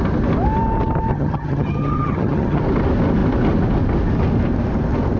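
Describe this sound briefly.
Wind buffeting the microphone over a steady low rumble.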